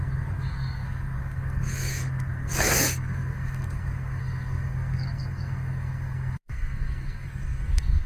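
Massey Ferguson 6465 tractor and Vicon RF 2235 round baler running in the distance, a steady low hum under wind hiss. A short loud hiss about two and a half seconds in, and the sound drops out for a moment near the end.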